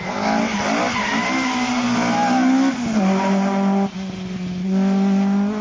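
Ford Escort Mk2 rally car's engine running hard at high revs, its pitch stepping up and down several times, with a sudden brief drop about four seconds in.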